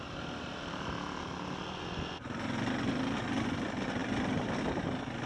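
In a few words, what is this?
motorcycle engine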